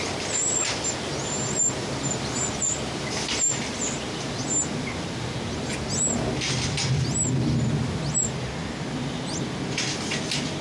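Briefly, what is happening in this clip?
Wren nestlings begging at a feeding visit.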